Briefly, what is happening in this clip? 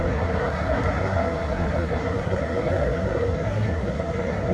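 Vancouver SkyTrain car running on its guideway.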